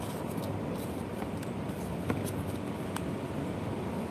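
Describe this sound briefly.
Pen writing on paper and sheets of paper being handled, faint against a steady background hum.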